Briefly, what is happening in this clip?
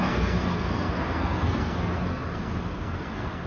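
City street traffic noise.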